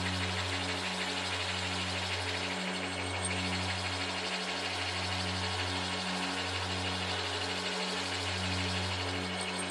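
Milling machine running, its end mill cutting into a metal locomotive cylinder block: a steady motor hum that dips briefly about once a second, with the cutting noise on top.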